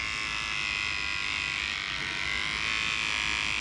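Battery-powered electric hair trimmer running with a steady, high buzz while it is worked along the hairline in a line-up.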